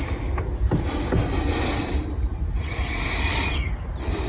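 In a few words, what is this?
breathing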